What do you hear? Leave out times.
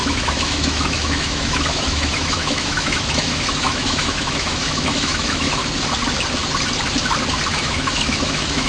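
Mountain stream running steadily, a continuous rush and trickle of flowing water.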